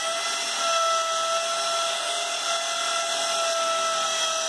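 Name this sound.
electric drill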